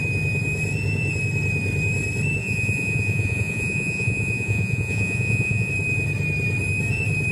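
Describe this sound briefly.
Heavy marine diesel machinery running steadily: a dense low rumble with a high, steady whine over it.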